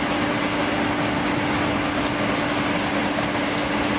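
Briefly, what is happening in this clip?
A tracked excavator's diesel engine runs steadily under load while its hydraulic scrap shear cuts and crushes car scrap, with continuous metal crunching and creaking.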